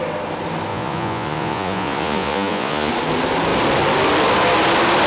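Super modified two-wheel-drive pulling truck's engine running at the starting line with a steady low note, then opening up about three and a half seconds in, getting louder and fuller as the pull gets under way.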